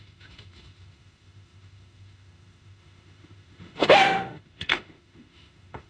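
A dog barks twice about three and a half seconds in: one longer bark, then a short one.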